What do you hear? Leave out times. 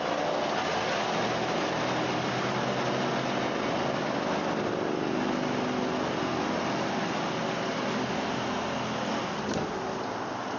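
Narrowboat engine running steadily as the boat cruises along the canal. A few sharp clicks cut across it.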